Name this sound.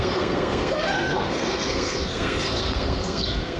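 cat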